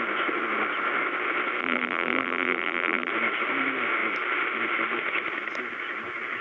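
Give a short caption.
Distant AM broadcast station received at night on a portable radio: a faint, fading voice buried in heavy static.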